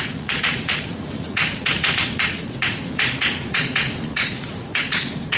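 Chalk writing on a blackboard: about twenty sharp, irregular clicks and taps as the chalk strikes the board stroke by stroke.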